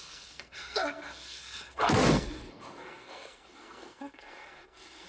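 A man's gasping breaths, then about two seconds in one loud slam as a serrated combat knife is driven down into a desk.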